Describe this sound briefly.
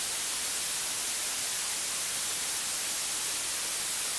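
White noise test signal: a steady, even hiss with no change in level.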